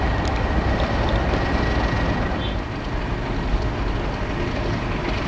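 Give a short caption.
Class 37 diesel locomotive's English Electric V12 engine running steadily at a station, with a thin high whistle over the engine note.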